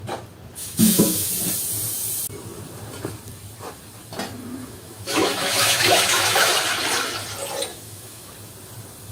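Water poured from an aluminium milk can into a large aluminium pot, in two spells: a short pour about half a second in that stops abruptly, then a longer one from about halfway to near the end.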